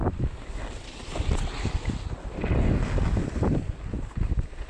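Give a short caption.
Wind buffeting the microphone of a camera carried by a skier moving downhill, an uneven, gusting rumble, with the hiss of skis running over packed, tracked snow.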